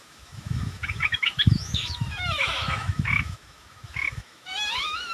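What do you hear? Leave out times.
Olive-winged bulbul calling.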